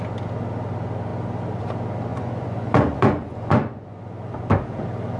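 Underwater camera housing handled and set down on a table: faint small clicks, then three sharp knocks in quick succession about three seconds in and a lighter knock near the end, over a steady low hum.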